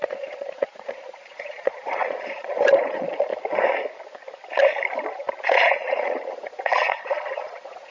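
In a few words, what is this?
water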